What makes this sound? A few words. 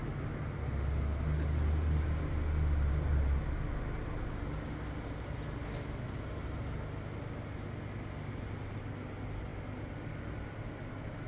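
background rumble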